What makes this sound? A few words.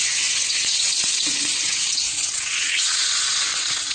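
frying oil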